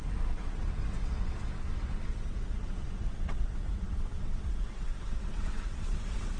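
Cab noise of a Jeep driving on a dirt track: a steady low rumble of engine and tyres heard from inside the cab.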